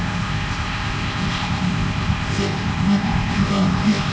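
Claas Jaguar self-propelled forage harvester and a Volvo articulated truck running side by side, the harvester chopping grass and blowing it into the truck's trailer. A steady engine drone that grows a little louder from about one and a half seconds in.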